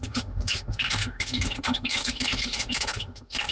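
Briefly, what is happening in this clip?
Metal potato masher pressing and scraping boiled potatoes against a stainless-steel plate: a rapid, irregular run of clicks and scrapes of metal on metal.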